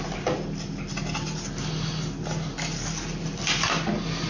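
Hands handling a wooden battery tray with straps on a wooden tabletop: scraping and rubbing with light knocks, and a sharper rattle of knocks near the end, over a steady low hum.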